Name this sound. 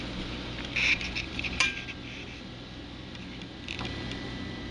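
camera handling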